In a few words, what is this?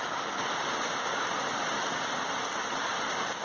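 rain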